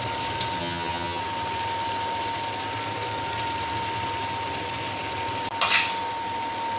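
Steady hum of an induction cooktop's cooling fan with a thin steady whine, under a pan of brain curry simmering. A short sharp hiss about five and a half seconds in.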